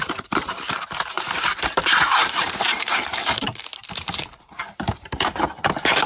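A cardboard trading-card blaster box being opened by hand: paperboard flap pulled open with tearing and crinkling, and rustling handling for about three and a half seconds, then a few scattered clicks and knocks of handling near the end.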